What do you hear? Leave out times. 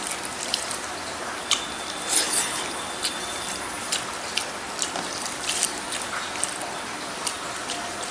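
Rice eaten by hand: fingers mixing rice and curry on a metal plate, giving small scattered clicks and soft squishy scrapes over a steady background hiss.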